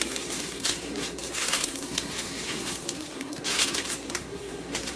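Baked puff pastry crackling and tearing as hands break a flaky sheet apart on a foil-lined baking tray, with the foil crinkling. A run of small crackles, louder twice, about one and a half and three and a half seconds in, over a faint steady hum.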